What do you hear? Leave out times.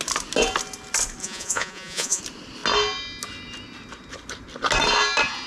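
Kitchenware clinking and knocking: a run of light taps.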